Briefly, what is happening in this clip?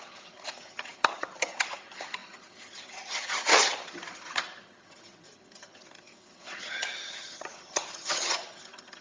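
Plastic blister pack and card backing of a Matchbox die-cast Volkswagen T2 bus being opened: irregular crinkling and sharp cracks of plastic.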